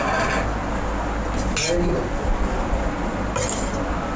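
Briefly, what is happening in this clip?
Steel utensils clinking and scraping against a stainless steel mixing bowl as grated coconut is emptied in and stirred into steamed ragi flour: a quick run of clinks.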